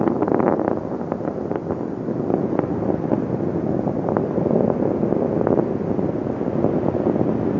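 Space Shuttle Discovery's rocket engines and solid rocket boosters heard from the ground during ascent: a steady low rumble broken by irregular sharp crackles.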